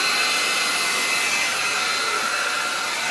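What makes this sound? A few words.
hair dryer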